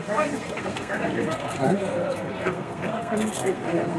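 Indistinct chatter of several spectators talking at once, no words clear.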